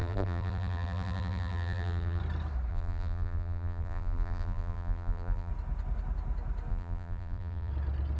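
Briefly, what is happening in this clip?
A 1977 Jeep Cherokee's engine running as the truck drives a rough dirt track, a steady low drone that shifts several times as the throttle changes.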